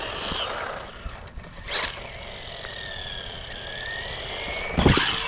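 Brushless electric motor of a 1/16-scale RC car whining as it drives, its pitch gliding up and down with the throttle. A short crack comes about two seconds in, and a loud clatter near the end as the car hits the jump ramp.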